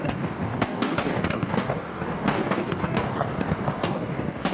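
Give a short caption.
Fireworks display: aerial shells bursting in quick, overlapping bangs over a continuous rumble.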